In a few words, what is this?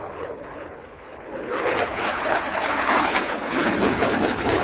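jet engine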